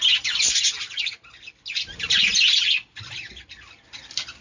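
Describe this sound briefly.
Several budgerigars chirping and chattering in frequent, irregular bursts of high-pitched calls.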